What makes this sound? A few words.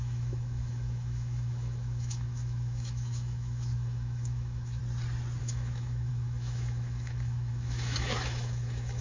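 hand handling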